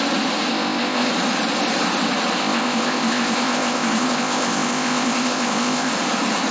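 Whitewater rapids rushing steadily through a rocky river chute. It starts suddenly just after the beginning and cuts off abruptly near the end.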